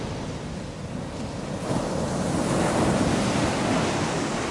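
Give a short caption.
Ocean surf breaking on the shore: a steady wash of water with a surge each time a wave breaks, about four in all.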